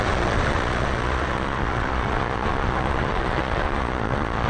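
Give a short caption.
Loud, steady rushing of air over the microphone of a motor glider's onboard camera as the glider glides low and lands on grass.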